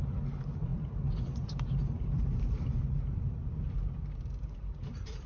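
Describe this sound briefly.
A 2009 Honda Civic LX being driven, its 1.8-litre four-cylinder engine and the road making a steady low rumble.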